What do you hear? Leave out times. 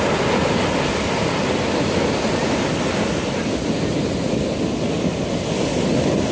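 Ocean surf breaking and washing up a sandy beach.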